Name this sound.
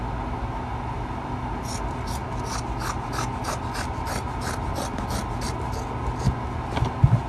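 scissors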